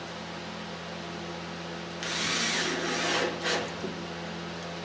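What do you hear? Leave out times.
Cordless drill driving number six wood screws through thin plywood batten strips into a wing's plywood skin.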